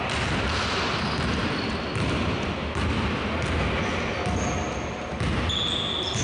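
Basketball bouncing on a wooden gym floor as it is dribbled up the court, with sneakers squeaking on the court in short high squeals near the end.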